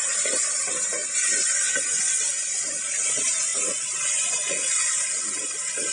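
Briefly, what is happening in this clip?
Shallots and tomatoes sizzling in hot oil in a clay pot, a steady hiss, with a wooden spatula scraping and stirring them in repeated strokes.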